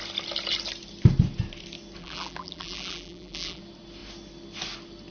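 Cold water poured into a bowl of semolina for harsha, then a dull knock about a second in, then a hand gathering the wet semolina into a loose dough in soft strokes about every half second.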